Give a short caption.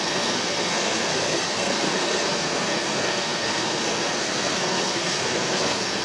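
Union Pacific freight train of covered hopper cars rolling steadily past, a continuous rumble of wheels on rail with occasional clicks over rail joints. Thin steady wheel squeal runs under the noise.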